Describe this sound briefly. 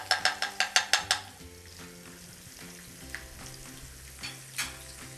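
Metal spoon stirring and scraping a soffritto of diced celery, carrot and onion sizzling in butter in an aluminium pot, with scattered clicks of the spoon against the pot.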